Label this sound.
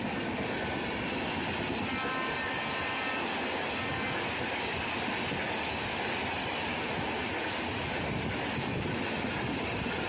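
train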